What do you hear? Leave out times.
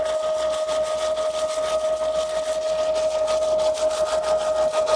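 Hazelnut threshing machine running steadily with a constant high whine, over a dense rattle of hazelnuts pouring out of its outlet pipe onto the pile.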